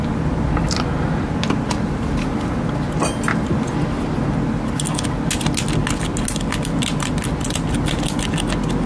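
A lock pick working the five pin stacks of a 50mm Brinks 171 series brass padlock: scattered light metallic clicks at first, then rapid clicking from about halfway through as the pins are worked toward the shear line.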